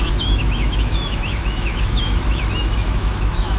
Unnamed Road, Litomyšl, Česko - Outside from inside
Sound of czech birds that I hear every day from a window in my room. Place: Litomyšl